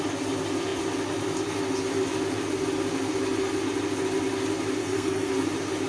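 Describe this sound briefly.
A steady mechanical hum, like a room fan or motor, runs throughout.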